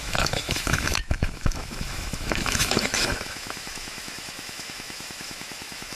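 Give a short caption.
Irregular crunching and scraping of footsteps on a rocky, gravelly trail.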